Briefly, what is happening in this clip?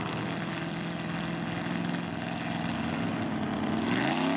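Mud bog truck's engine revving hard, its pitch climbing and dropping over and over as the throttle is worked.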